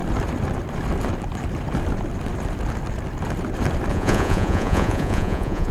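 Wind-blown grass stems heard through a contact microphone: a low, rumbling rustle with fine crackles, swelling in a stronger gust about four seconds in.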